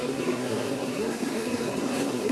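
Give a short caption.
Steady hum and hiss of room background noise, even throughout with no distinct events.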